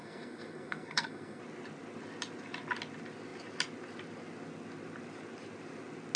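A handful of short, sharp light clicks and taps at irregular intervals, the loudest near the end, over a steady low background hum.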